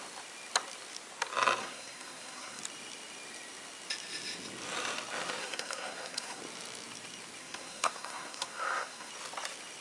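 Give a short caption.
Irregular wooden clicks and knocks from a handmade wooden model threshing machine as its metal hand crank and moving parts are worked.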